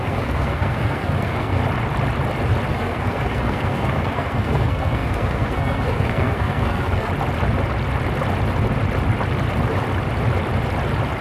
The old church of Geamana village is partially submerged by polluted water tainted with different chemicals from the copper mine near Rosia Montana, central Romania. The lake is changing colour according the technology used up in the mine.